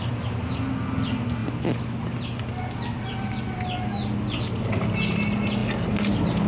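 A metal ladle knocking against a pot of boiled guyabano leaves, two sharp clinks about one and a half seconds in and again about five and a half seconds in. Behind them runs a steady background of rapid, short, falling chirps.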